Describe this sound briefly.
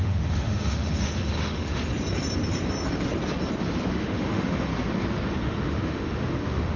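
HO-scale model Southern Pacific freight train running downhill, a steady rumble carrying the whine of its locomotives' dynamic brakes.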